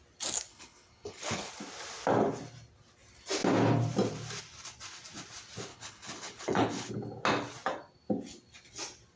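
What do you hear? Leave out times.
Handling noises as the engine's main bearing cradle is lifted away and set down: a few knocks.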